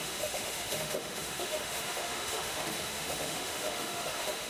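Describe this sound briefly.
Walnut-oil mill's heated roasting pan running: a motor-driven stirring pole and scraper turn the ground walnut meal, making a steady mechanical running noise with a faint steady high whine. This is the roasting stage of the walnut paste before pressing.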